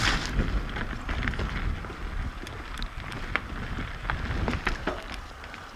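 Mountain bike descending a wet dirt trail: wind rushing over the microphone, tyres rolling through mud, and the bike's chain and frame rattling and clicking over bumps. It gets quieter near the end.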